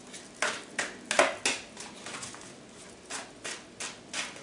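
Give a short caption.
A deck of tarot cards shuffled by hand: a string of irregular soft slaps and riffling clicks as the cards are worked.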